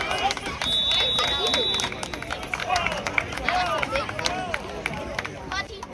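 Many voices of football players and onlookers shouting and talking over one another. About half a second in, a single steady whistle blast lasts about a second, blown after a tackle.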